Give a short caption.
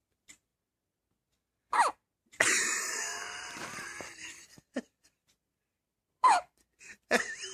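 Baby hiccuping.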